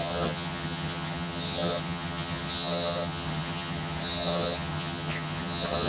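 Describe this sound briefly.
Mother cat purring softly as her newborn kittens nurse.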